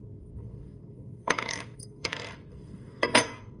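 Knife handle parts being handled and set down on a wooden table: a couple of short scraping rustles, then a sharp metallic click, the loudest sound, a little after three seconds in.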